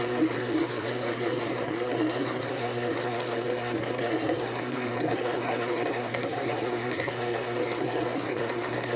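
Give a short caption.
Bench drill press motor running steadily while its bit bores a hole into a wooden dowel.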